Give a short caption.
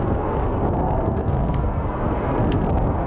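Whitewater rapids rushing loudly around a kayak, with a low rumble of turbulent water close on the microphone.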